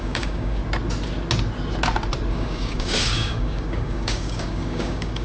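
Scattered clicks and light knocks of laptop parts being handled, with a short scraping rustle about two and a half seconds in: the Dell Inspiron 15 5567's base assembly being lifted and moved onto its display during reassembly.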